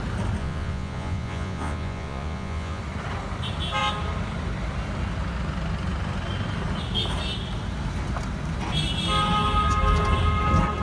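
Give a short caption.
Steady rumble of busy city road traffic heard from a moving vehicle, with horns honking.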